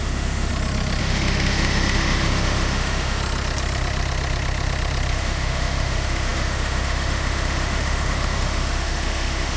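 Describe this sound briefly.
Ditch Witch MX502 mini excavator's diesel engine idling steadily.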